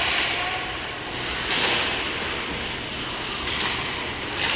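Ice hockey skates scraping and carving on the ice, with sharp hissing scrapes about one and a half seconds in and again near the end, over the steady low rumble of the rink.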